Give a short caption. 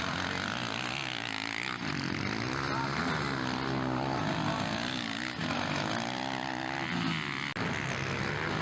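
Motocross bikes racing on a dirt track, their engines revving hard and dropping off again and again as riders accelerate out of turns and shift through the gears, with several bikes overlapping.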